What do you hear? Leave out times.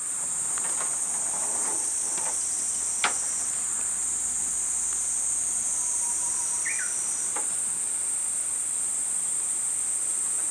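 Steady high-pitched drone of insects in chorus.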